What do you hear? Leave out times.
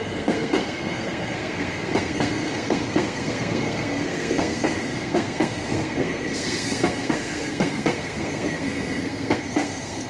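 Ex-Tokyo Metro 6000-series electric commuter train running past at speed, its wheels clacking over the rail joints in close pairs as each bogie crosses, over a steady rolling rumble with a thin high whine.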